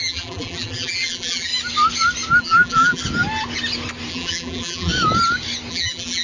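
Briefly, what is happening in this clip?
Caged birds chirping and squawking throughout.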